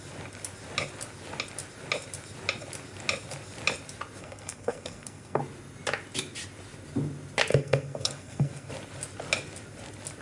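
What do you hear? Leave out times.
Wooden rolling pin rolling out flatbread (thepla) dough on a wooden rolling board.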